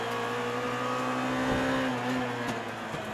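Rally car engine heard from inside the cockpit, holding a steady high note under load that climbs slightly, then drops away about two and a half seconds in.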